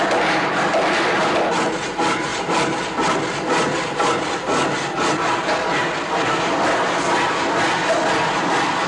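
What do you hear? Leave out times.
Renovation work in a hall: repeated hammer knocks on wood, over a dense, steady din of work noise.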